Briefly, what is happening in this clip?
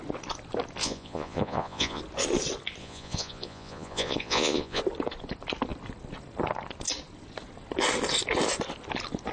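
A person biting and chewing soft, sauce-soaked blood sausage, with a dense, irregular run of wet mouth smacks and clicks.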